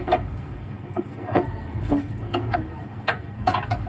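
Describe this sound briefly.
Desi ghee heating in a non-stick pan, sputtering and popping now and then: a dozen or so short, sharp, irregular pops and ticks as the melting fat meets leftover water in the pan.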